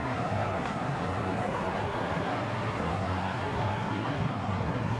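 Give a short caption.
Steady roar of twin-engine jet airliners landing and slowing on the runway.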